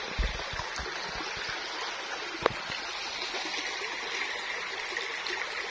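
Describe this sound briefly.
Shallow river water running over stones, a steady rushing babble.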